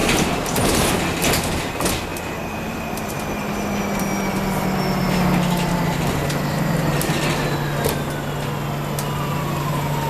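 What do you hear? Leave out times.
Alexander Dennis Enviro400 Hybrid double-decker bus heard from inside. The electric drive whine falls in pitch as the bus slows, with a steady low engine hum underneath.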